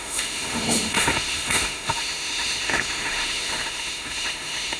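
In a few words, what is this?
click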